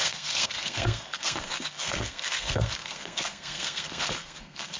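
Footsteps and a leashed hound moving through dry fallen leaves, crunching and rustling irregularly, with a few dull low thumps, the loudest about halfway through.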